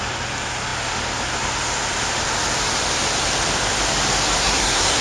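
Steady hiss of car tyres on a rain-wet road, slowly growing louder.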